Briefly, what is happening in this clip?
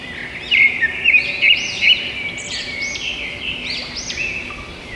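Birds chirping and singing in several bursts of quick, repeated high notes, with quieter gaps between, over a faint steady low hum.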